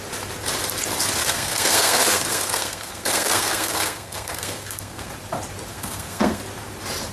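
Rustling and crinkling as an embroidered cloth prayer mat and a plastic bag are handled, in irregular swells, with one sharp tap about six seconds in.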